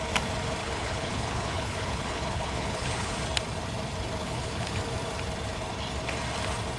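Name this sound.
engine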